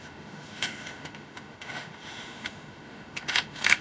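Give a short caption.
Metal clicks and scrapes of a Citadel PAT 12-gauge pump shotgun's receiver and bolt being handled during reassembly.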